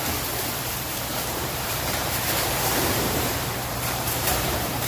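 Pool water splashing and churning steadily as several swimmers kick and thrash while doing hanging knee crunches, with a few sharper splashes, one near the end. A low steady hum lies underneath.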